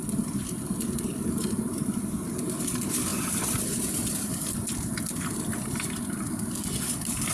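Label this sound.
campfire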